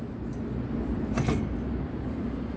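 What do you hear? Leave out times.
Hinged steel barrier strut being lowered by hand.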